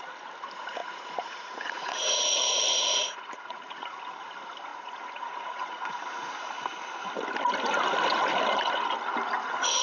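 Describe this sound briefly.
Scuba diver breathing through a regulator underwater.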